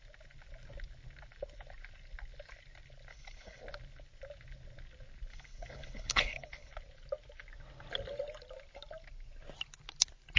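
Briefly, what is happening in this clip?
Water splashing and gurgling in irregular bursts over a steady low rumble, with scattered small clicks.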